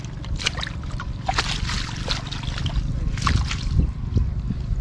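Water splashing and sloshing in a shallow muddy pond as hands grope through it, in a few irregular splashes over a steady low rumble.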